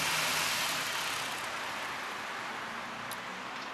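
Road traffic noise: a passing vehicle's rushing tyre and engine sound, loudest at first and slowly fading away.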